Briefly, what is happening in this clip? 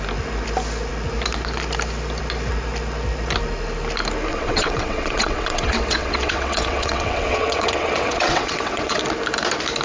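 Dual-shaft shredder running: a steady motor hum with dense, irregular clicking and clattering from its turning steel cutters.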